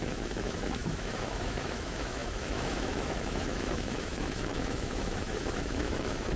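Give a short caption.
Heavy rain falling steadily on pavement and road.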